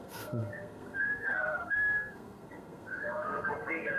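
Two short, high whistle-like tones, one about a second in and one about two seconds in, with a snatch of speaking voice between them; speech resumes near the end.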